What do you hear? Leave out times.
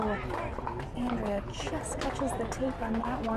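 Pickleball paddles striking a plastic pickleball during rallies: sharp pocks at irregular intervals, some in quick succession, with people talking at times.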